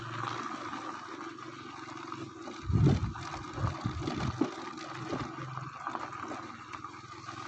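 Riding on an electric bicycle over a rough road: a steady rushing noise of wind and tyres with a faint steady hum, and a few low thumps about two and a half to four and a half seconds in.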